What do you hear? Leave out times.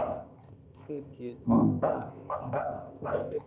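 Dogs barking over and over in shelter kennels, an almost unbroken din with only brief gaps.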